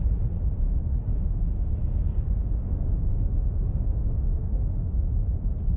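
A loud, steady low rumble with faint crackling above it.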